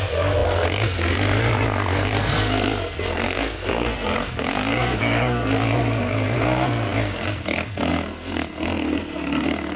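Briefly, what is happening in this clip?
Dirt bike engine running under riding load, its pitch rising and falling as the throttle is worked.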